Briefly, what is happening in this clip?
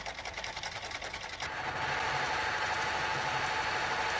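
Sewing machine running fast with an even, rapid stitching rhythm, its needle and cam-driven fancy-stitch mechanism working.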